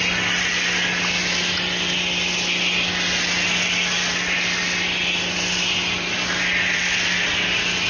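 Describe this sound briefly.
Pressure washer running with a steady hum while its foam cannon sprays alkaline soap foam onto an RV wall.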